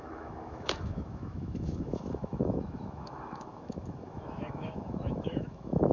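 A few short squirts of Lysol disinfectant spray on a pair of hand pruners to clean the blades, with a sharp click about a second in, over a low rumble.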